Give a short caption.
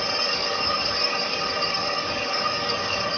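Metal lathe taking a facing cut across a spinning aluminium pulley blank, the tool feeding in toward the centre. It gives a steady high-pitched squealing whine made of several tones, which slowly gets quieter as the cut goes on.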